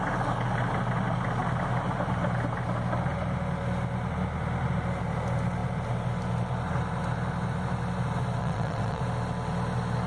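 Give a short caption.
A 2015 John Deere 60G mini excavator's diesel engine running steadily as its boom, arm and hydraulic thumb are worked.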